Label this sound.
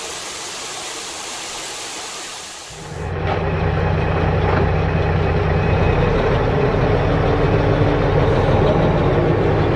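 truck engine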